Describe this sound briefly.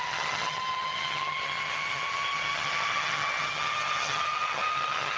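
Airbus A330's Rolls-Royce Trent 700 turbofans spooling up for takeoff.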